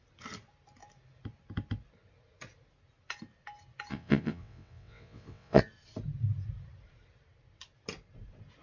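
Stainless steel mixing bowl clicking and knocking against the rim of a plastic canister and against a wooden stick scraping out the last of the liquid, with the loudest knock and a short thud about five and a half seconds in as the bowl is set down.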